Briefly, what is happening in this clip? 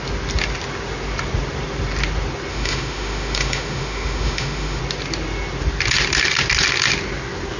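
Square-1 puzzle being turned and sliced by hand, with sharp plastic clicks as its layers snap into place: scattered single clicks.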